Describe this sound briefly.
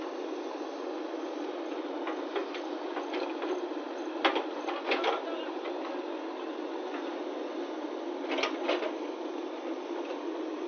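JCB 3DX backhoe loader's diesel engine running steadily while the rear bucket digs.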